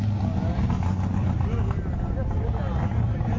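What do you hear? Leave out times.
Chevrolet Chevelle's engine running close by with a deep, steady rumble, its pitch rising and falling slightly now and then as it is revved lightly.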